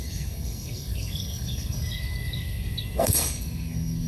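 A 4 wood striking a golf ball off the tee, a single sharp crack about three seconds in.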